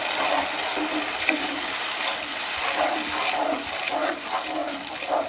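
Wooden spatula stirring a thin, bubbling mustard and tamarind masala in a nonstick pan, with wet sloshing over a steady sizzle; the masala is being boiled down until the oil separates.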